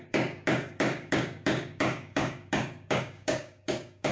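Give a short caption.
Hammer drill drilling in stop-start bursts.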